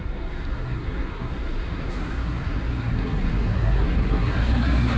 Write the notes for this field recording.
Walking on the road （ZhongShan N.Rd.）from Nong'an St. to Jinzhou St., Traffic Sound, Binaural recordings, Zoom H4n + Soundman OKM II